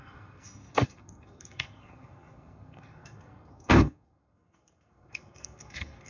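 A car's trunk lid slammed shut about three and a half seconds in, a single heavy thud that is the loudest sound. A sharper knock comes about half a second in, over faint handling noise.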